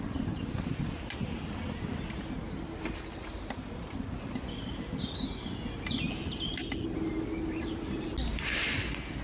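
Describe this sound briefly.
Small wood fire of kindling catching in a garden chiminea.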